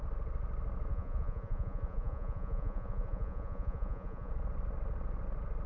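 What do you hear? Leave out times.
Motorcycle engine running steadily at low revs.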